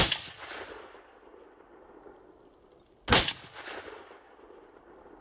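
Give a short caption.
Rifle fire from a 5.56 rifle: about twenty sharp shots, each trailed by a fading echo.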